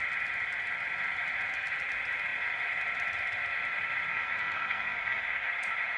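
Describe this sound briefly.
H0-scale model freight trains running on the layout: a steady whirring hiss of the locomotive motors and wheels on the track.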